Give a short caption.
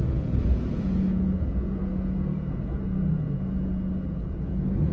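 Low-floor city bus's diesel engine and road noise heard from inside the passenger cabin, running steadily as the bus travels.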